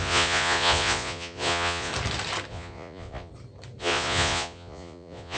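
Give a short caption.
Zip-top plastic bag crinkling in a series of short bursts as dough balls are put into it.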